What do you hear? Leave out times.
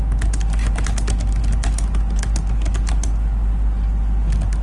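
Typing on a computer keyboard.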